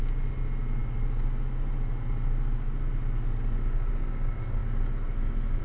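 Diesel engine of a heavily loaded rock truck pulling at full throttle while the truck crawls up a grade, heard from inside the cab as a steady deep rumble.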